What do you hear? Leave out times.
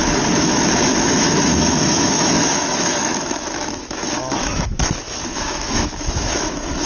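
Wind rushing over a worn action camera's microphone as a snowboarder rides down a groomed slope, mixed with the hiss of the board sliding over the snow.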